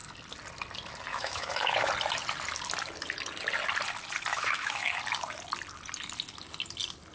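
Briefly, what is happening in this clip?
Filtered water poured from a jug into a slow cooker pot packed with beef bones and vegetables, splashing and trickling as the pot fills.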